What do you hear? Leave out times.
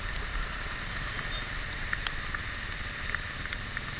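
Motorcycle riding through traffic in the rain: a steady low rumble and wet-road noise. Scattered small sharp ticks come from raindrops striking the camera.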